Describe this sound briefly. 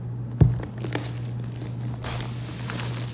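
Plastic shrink-wrap being pulled by its tab, torn off an iPad Pro box and crumpled.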